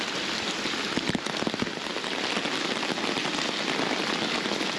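Heavy rain falling: a steady, dense patter of close drops, crackling with many small ticks.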